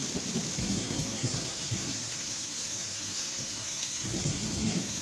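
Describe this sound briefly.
Heavy rain falling steadily, with three peals of thunder.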